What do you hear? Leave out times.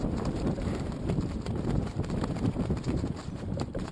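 Steady low rumble of wind and harbour water, picked up through a GoPro's housing, with frequent soft, irregular knocks.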